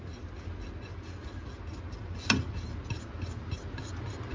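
Ground spices brushed by hand off a plate into a glass dish: faint rubbing and scraping, with one sharp tap about two and a half seconds in.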